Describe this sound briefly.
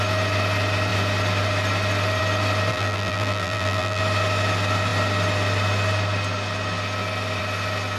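Colchester Student metal lathe running with the chuck spinning while a facing cut is taken across a metal part: a steady motor and gearbox hum with several whining tones.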